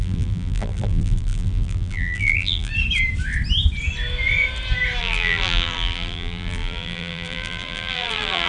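A low rumbling noise, then a few short chirping bird calls about two to four seconds in. After that comes a long, siren-like wailing tone that slowly falls and rises in pitch twice.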